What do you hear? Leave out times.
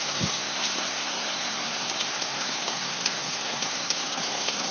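Heavy tropical-storm rain falling steadily on trees, leaves and a waterlogged lawn, with a dense patter of individual drops.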